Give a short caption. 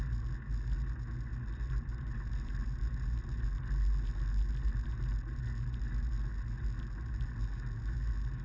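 Steady loud rumble of a fatbike riding on packed snow: the fat tyres rolling and wind on the handlebar-mounted camera's microphone, without a break.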